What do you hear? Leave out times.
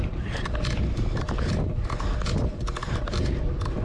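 Heavy low rumble of wind on the microphone.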